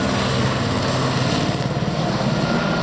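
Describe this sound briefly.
M-Sport Ford Fiesta World Rally Cars at racing speed on a snow stage, their turbocharged four-cylinder engines revving up and dropping back again and again through gear changes.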